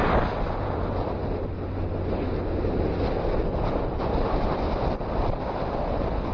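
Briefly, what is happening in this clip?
Heavy wind rushing and buffeting over the microphone on a moving motorcycle, with the Suzuki Bandit 1250's inline-four engine droning low and steady underneath.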